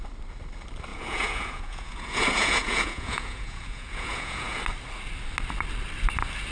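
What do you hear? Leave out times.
Steady hiss of sliding down a groomed ski slope on packed snow, with a few sharp clicks and knocks. The scraping grows louder and rougher.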